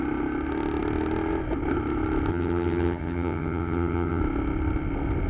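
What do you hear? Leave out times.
Motorcycle engine running while riding along a road, with wind and road noise on the camera microphone.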